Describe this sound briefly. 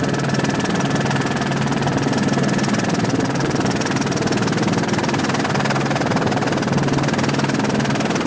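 Helicopter engine and rotor noise heard inside the cabin, a steady drone with no change in pitch.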